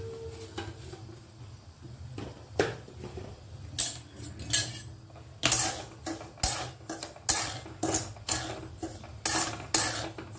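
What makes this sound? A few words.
spoon stirring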